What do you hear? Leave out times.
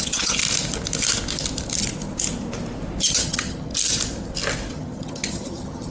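A Magic: The Gathering draft booster pack's plastic foil wrapper being torn open and crinkled in the hands.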